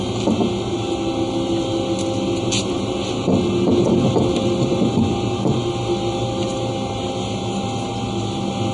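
Steady machinery hum with several fixed tones underneath. One sharp knock comes about half a second in, and a run of five more sharp knocks falls between about three and a half and six seconds in.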